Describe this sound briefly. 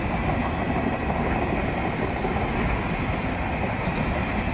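Freight train's container wagons rolling past, steel wheels clacking on the rails over a steady rumble, with scattered sharper clicks.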